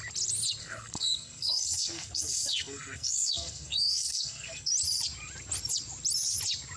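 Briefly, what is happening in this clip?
Newborn long-tailed macaque crying in distress: a long run of short, high-pitched cries, each rising and falling in pitch, coming one after another.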